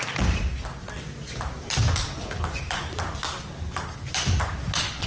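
Table tennis rally: the ball clicking off the rackets and table in quick alternation, roughly two hits a second, with a few low thumps among them.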